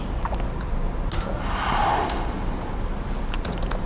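Typing on a MacBook laptop keyboard: scattered key clicks, one sharper click about one and a half seconds in, with a brief soft sound about two seconds in, over a low steady room hum.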